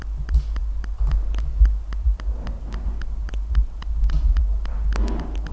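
Plastic Lego pieces being handled and pressed together: many small, irregular clicks, with dull low bumps from the table.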